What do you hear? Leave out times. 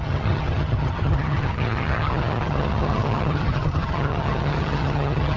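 Jet engines of a Boeing 767 freighter at takeoff power as it climbs away: a steady rushing jet noise, with irregular low rumbles of wind on the microphone.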